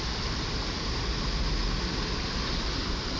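Vehicle driving slowly through floodwater over the road, heard from inside the cab: a steady rush of water against the tyres and underbody, with the engine running underneath.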